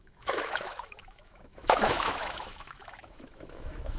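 Water splashing in a landing net as a muskellunge thrashes and a hand reaches in to grab it: a short splash about half a second in, then a longer, louder one about two seconds in.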